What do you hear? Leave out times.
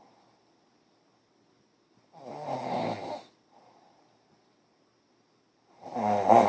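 Snoring.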